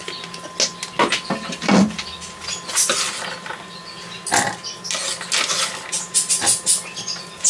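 Diced potato, carrot and onion tipped into a stainless steel pot with oil, landing as a run of irregular light clicks and taps, with one louder knock about one and a half seconds in.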